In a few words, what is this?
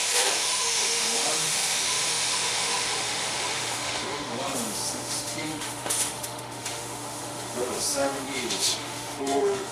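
chop saw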